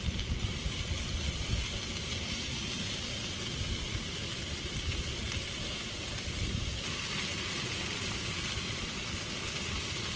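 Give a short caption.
Chicken pieces and peppers frying in a small stainless steel pan on a gas canister camping stove.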